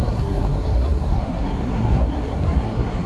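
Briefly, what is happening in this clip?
Steady low engine and road rumble inside the cab of a first-generation Toyota Tundra being driven. Its tone shifts abruptly several times.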